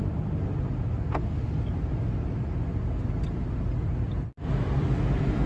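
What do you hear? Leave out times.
Steady road noise inside a moving car's cabin on a wet highway: a low rumble of engine and tyres.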